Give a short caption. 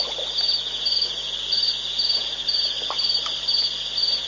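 Night chorus of insects and frogs.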